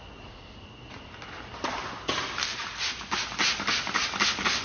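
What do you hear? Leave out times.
Trigger spray bottle misting a boat's hull for a wet decal install.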